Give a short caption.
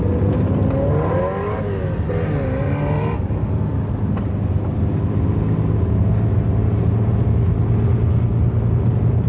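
Rally car engine heard from inside the cabin, running hard with the revs rising and falling as the car is driven through bends.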